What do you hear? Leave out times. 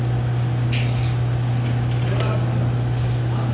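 A loud, steady low machine hum, with a few light clicks and taps of tools against glass sheets.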